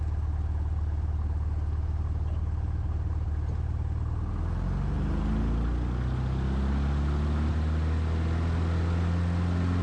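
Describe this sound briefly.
Van's RV-8's single piston engine and propeller, heard from inside the cockpit, running at a steady low setting on the runway.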